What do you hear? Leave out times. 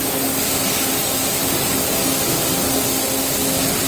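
Electric extrusion blow moulding machine running while making plastic detergent bottles: a steady mechanical hum with a few light clicks and knocks.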